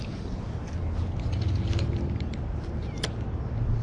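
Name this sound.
fish splash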